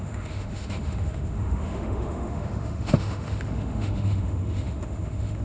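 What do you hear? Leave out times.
Steady high-pitched trill of insects over a low rumble.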